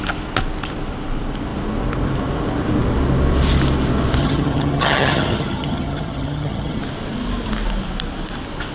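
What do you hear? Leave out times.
Mercedes-Benz Citaro city bus engine idling steadily while the bus stands at the stop.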